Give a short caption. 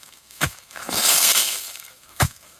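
A narrow spade chopping into dry, crumbly earth.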